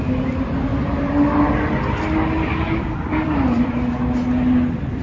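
A steady engine drone with a wavering pitch that drops a little about three and a half seconds in and fades near the end, over a constant low rumble.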